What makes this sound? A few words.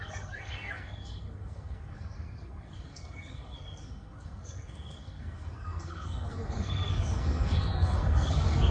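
bird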